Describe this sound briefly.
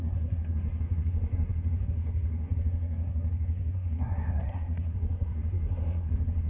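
Honda motorcycle engine running steadily at one even pitch during a slow off-road descent.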